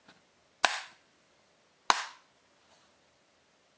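Two sharp knocks about a second and a quarter apart, each with a short ringing tail, with a fainter click just before them.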